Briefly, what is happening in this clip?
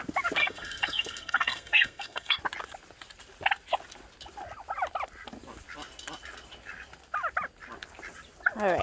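White domestic turkeys calling.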